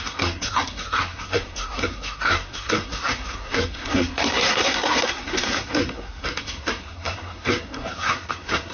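Close-miked crunching of ice being chewed, sharp crunches two or three a second. About four seconds in, a denser scraping crunch lasting about a second as a spoon digs into crushed shaved ice.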